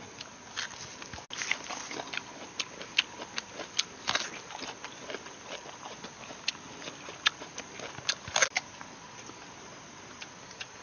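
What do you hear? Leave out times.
Leaves and branches rustling and twigs crackling as someone moves through undergrowth and pulls fruit from a tree, in irregular clicks and snaps.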